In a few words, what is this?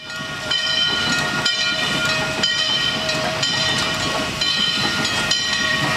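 steam locomotive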